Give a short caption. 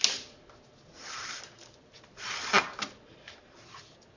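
Thread being drawn through the leather welt and insole during hand welting.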